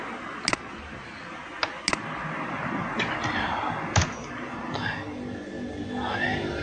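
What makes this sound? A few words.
computer mouse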